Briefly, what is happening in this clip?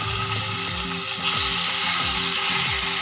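Marinated chicken pieces sizzling as they drop into hot oil in a kadai.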